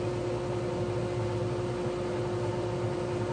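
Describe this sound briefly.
Wood lathe running steadily, a motor hum with a steady whine as a pen blank spins between centres.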